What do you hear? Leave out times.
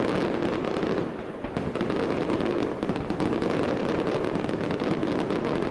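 Aerial fireworks display: a dense, continuous barrage of rapid crackling and popping reports.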